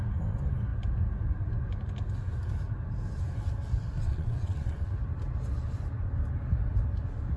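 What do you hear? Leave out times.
Low steady rumble inside the cabin of a 2023 VW ID.4 electric car creeping slowly into a parking space, with a few faint clicks.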